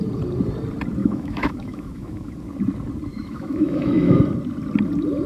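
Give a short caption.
Humpback whales vocalizing underwater.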